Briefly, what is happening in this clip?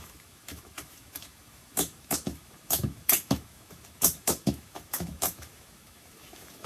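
Sticky slime, mixed with Dial soap, being stretched, pulled apart and kneaded on a tabletop: irregular wet snapping, clicking and tearing sounds.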